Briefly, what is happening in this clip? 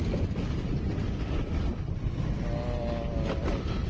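Wind buffeting the microphone on a moving Honda Dio scooter, mixed with its engine and tyre noise: a loud, steady rumble while riding at speed.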